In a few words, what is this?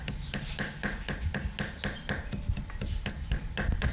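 knife chopping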